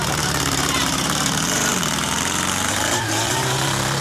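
Tractor engine running, its note dipping about halfway through and then climbing back up as it is revved.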